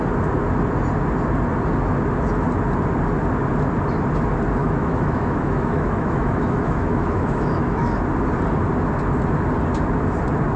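Steady cabin noise of an Airbus A320 in flight, heard inside the cabin at a window seat: an even, low rush of engine and airflow that holds unchanged throughout.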